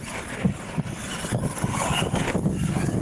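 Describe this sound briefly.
Radio-controlled monster truck running hard across a dirt track, its motors and tyres making a steady noisy drone, with wind buffeting the microphone.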